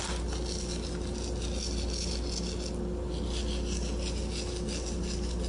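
Morton's flake salt crumbled between fingertips and sprinkled onto soft baguette dough: a faint, fine rubbing rasp.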